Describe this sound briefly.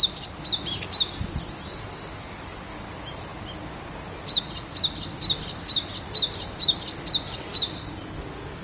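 Small songbirds singing.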